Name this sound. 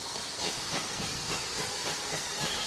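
steam locomotive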